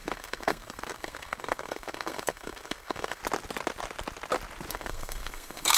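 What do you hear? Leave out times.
Steady rain patter made of many fine drips.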